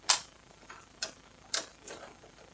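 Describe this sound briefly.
Irregular sharp clicks and taps, about eight of them, as a hand screwdriver works at the screws and knocks against the plastic frame of a Canon iR2018 copier.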